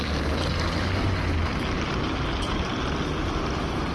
Soundscapes > Urban
car sound 6
Car, tires, passing, studded